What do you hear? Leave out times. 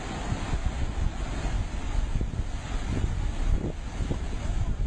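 Heavy ocean surf surging into a rocky sea pool and pouring over the rock ledges, a dense churning rush of water, with wind rumbling on the microphone.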